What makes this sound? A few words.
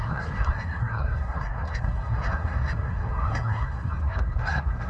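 goose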